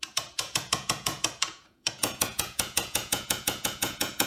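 Steel chisel scraping old glue residue off an acrylic portlight lens in quick, short strokes, about six a second, with a brief pause about two seconds in.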